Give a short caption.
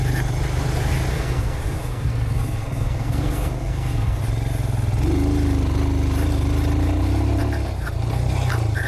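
Royal Enfield Himalayan's single-cylinder engine running steadily as the motorcycle rides slowly up a dirt track, its note shifting slightly now and then.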